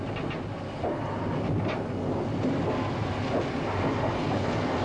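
Steam banking engine, a Jinty 0-6-0 tank, running along the track, heard from its footplate: a steady mechanical noise with a few light knocks.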